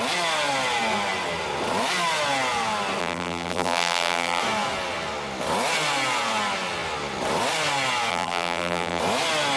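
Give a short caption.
Aprilia RS250 race bike's two-stroke, two-cylinder engine revved while standing.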